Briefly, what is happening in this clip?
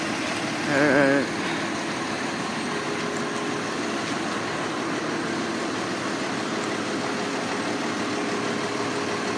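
A vehicle engine idling steadily under a constant hum.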